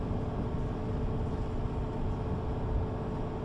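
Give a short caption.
Mercedes-Benz Citaro C2 G articulated bus driving, heard on board: its diesel engine and automatic gearbox, together with road noise.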